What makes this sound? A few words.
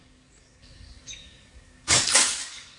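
air rifle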